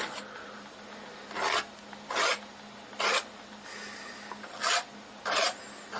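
Paintbrush stroking across a stretched canvas in short scratchy strokes, about one a second, as acrylic paint is worked in.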